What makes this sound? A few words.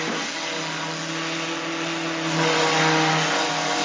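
pressure washer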